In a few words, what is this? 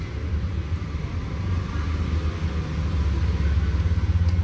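vehicle engine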